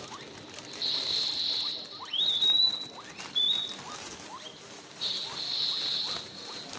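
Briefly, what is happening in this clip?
Guinea pigs wheeking.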